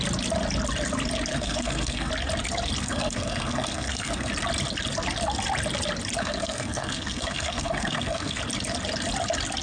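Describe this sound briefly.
Aquarium water bubbling and trickling steadily, with a constant patter of small pops from bubbles breaking at the surface.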